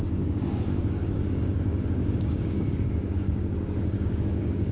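Tugboat's diesel engine running steadily under way, a low, even drone with a constant hum.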